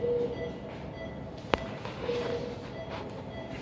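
Steady operating-room equipment noise with a soft short tone recurring about once a second and a single sharp click about halfway through.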